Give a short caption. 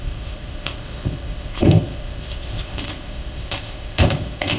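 Small metal-on-polymer clicks and taps from a Sig Sauer SP2022 pistol being handled as its takedown lever is worked back into place during reassembly.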